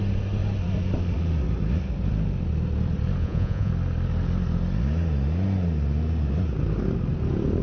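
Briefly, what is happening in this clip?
BMW S1000RR's inline-four engine running under way with no exhaust silencer fitted.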